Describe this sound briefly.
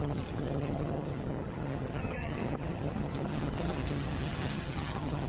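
Surf breaking and whitewater churning around a handheld action camera at water level, with wind buffeting the microphone.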